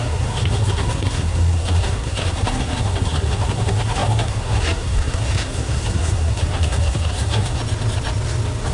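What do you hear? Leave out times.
Steel nib of a TWSBI ECO fountain pen scratching faintly over Clairefontaine paper as cursive is written, in short strokes with small pauses between words. A steady low hum runs underneath.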